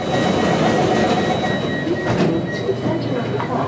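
Interior noise of a C751A North East Line train car, a steady rumble with a faint steady high tone. A rapid string of short high beeps runs through the first two and a half seconds, ending with a single sharp knock.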